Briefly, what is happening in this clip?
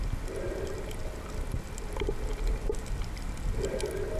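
Shallow seawater sloshing and gurgling, heard muffled from just below the surface.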